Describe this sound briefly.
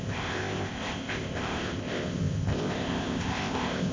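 ATV engines revving hard under load on a steep dirt hill climb.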